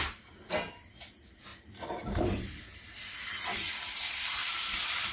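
Ground beef dropped into a hot cast-iron skillet, landing with a thump about two seconds in and starting to sizzle. The sizzle builds and then holds steady as a wooden spoon pushes the meat around, after a few light knocks at the start.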